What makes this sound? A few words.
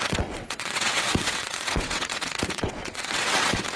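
firework cake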